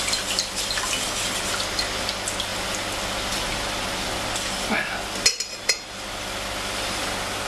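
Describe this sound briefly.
Freshly squeezed orange juice being strained through a metal mesh sieve into a stainless-steel bowl, with a spoon stirring and pressing the pulp against the mesh, over a steady background hum.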